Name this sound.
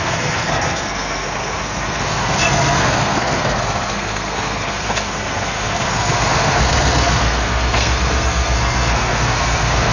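diesel engine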